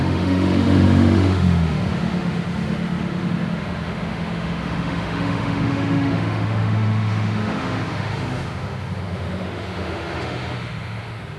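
A motor vehicle engine running, growing louder about half a second in and again midway, then fading toward the end. A single sharp click comes shortly before the end.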